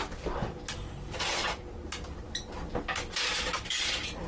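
Small plastic acrylic paint bottles and tubes being handled on a table covered with bubble wrap: a run of light clicks and clatter. Two short rustling bursts come about one and a half seconds in and again a little past three seconds, the later one the loudest.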